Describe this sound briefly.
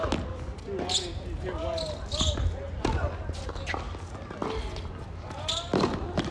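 Tennis rally.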